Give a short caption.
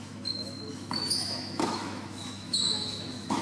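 Tennis balls struck by rackets and bouncing on an indoor court, each hit ringing in the large hall, three sharp hits in all. Short high squeaks, from shoes on the court, come between the hits.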